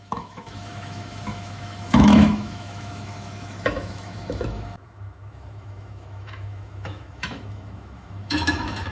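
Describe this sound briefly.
Cookware being handled on a stovetop: a sharp click.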